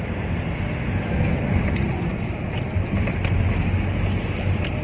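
Steady road and engine noise of a moving car, heard from inside the cabin, with a low rumble.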